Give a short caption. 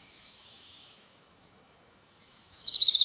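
Canary singing.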